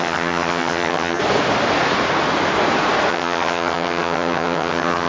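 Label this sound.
road traffic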